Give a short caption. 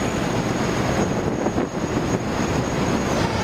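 Steady, loud machinery and sea noise on a pelagic trawler's stern deck as the mackerel-filled codend is winched up the stern ramp.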